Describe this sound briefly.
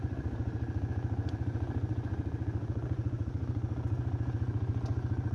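Suzuki Ozark ATV's single-cylinder four-stroke engine running at a steady, even speed on a dirt trail ride, with a few light knocks from the machine over bumps.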